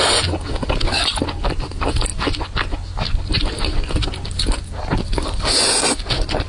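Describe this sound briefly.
Close-up eating sounds: wet chewing and lip smacks from a mouthful of spicy noodles and glazed seafood.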